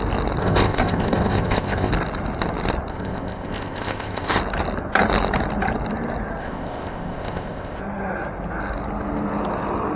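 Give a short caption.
Road noise and wind on a bicycle-mounted camera, with sharp knocks and rattles as the bike rolls over rough city pavement.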